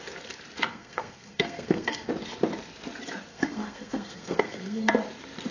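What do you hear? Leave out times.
Beef and tomato sauce sizzling in a hot aluminium pot while a wooden spoon stirs and scrapes, knocking repeatedly against the pot.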